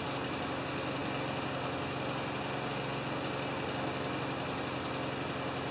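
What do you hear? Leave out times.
Honda GCV190 single-cylinder engine on a Craftsman push mower running steadily.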